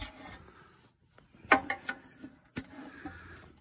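A hand rummaging and rubbing through a wad of vacuumed dust and lint in a metal garbage can, with a rustling, scraping sound and a few sharp knocks against the can.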